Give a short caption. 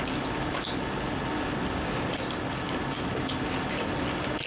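Close-up eating sounds: scattered small wet clicks of chewing and lip smacking, with paratha torn by hand, over a steady background hum.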